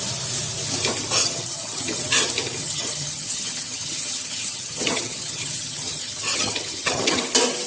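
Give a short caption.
Sliced ivy gourd (tindora) sizzling in a metal kadai while a spatula stirs it through a ground spice powder, with irregular clicks and scrapes of the spatula against the pan over a steady sizzle.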